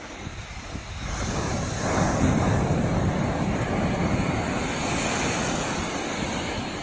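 Surf breaking and washing up the beach, with wind buffeting the microphone; the wash swells louder about one and a half seconds in and stays up.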